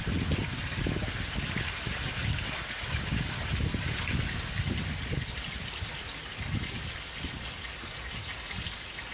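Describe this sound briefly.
Water trickling and splashing steadily from a small cement garden aquarium's waterfall.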